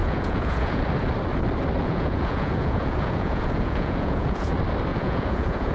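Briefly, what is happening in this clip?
Steady wind noise on the microphone over the rumble of a safari jeep driving along a dirt track.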